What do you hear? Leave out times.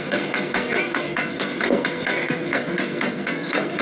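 A domestic cat licking the face of a wall clock.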